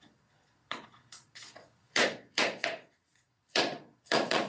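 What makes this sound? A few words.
canister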